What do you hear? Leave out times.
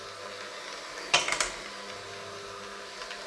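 Electric hand mixer running in a stainless steel bowl, its motor humming steadily, with occasional sharp clicks of the beaters against the bowl.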